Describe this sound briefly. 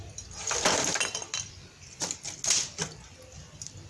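Lumps of charcoal clacking against each other and the metal brazier as they are put in and arranged by hand to feed the cooking fire.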